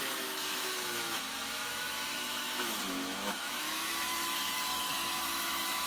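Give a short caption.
Electric chipper-shredder running loud and steady while grinding whole bunker into chum.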